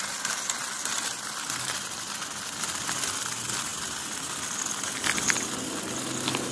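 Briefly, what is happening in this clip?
Small robot's HUB-ee wheel gear motors whirring as it drives and skid-steers, its wheels crunching and rattling over loose gravel and a pebbly concrete path. The clattering is busier in the first part and steadier later on.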